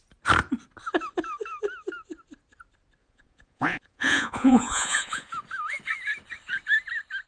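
A person laughing hard in two long bouts of quick repeated pulses, the second bout higher-pitched.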